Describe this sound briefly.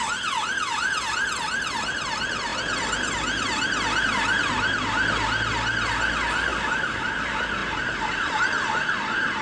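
UK emergency ambulance siren in a fast yelp.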